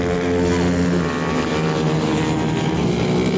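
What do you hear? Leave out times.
Several four-stroke geared race motorcycles running flat out around a tight track, their engines revving up and down through gear changes and overlapping as the bikes pass.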